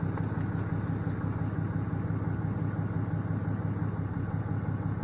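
2016 Dodge Ram pickup's engine idling steadily as a low, even hum, heard from inside the cab.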